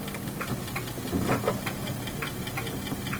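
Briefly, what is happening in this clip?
Amiga floppy drive with a disk inside, running a continuous head calibration read: faint, regular ticking over a low steady hum while the head alignment is adjusted by turning the stepper motor by hand.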